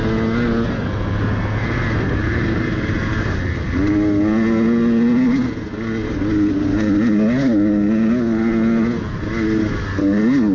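Dirt bike engine under load on a rocky climb, its pitch rising and falling as the throttle is worked. It gets louder about four seconds in, briefly drops off just before six seconds, then keeps surging up and down.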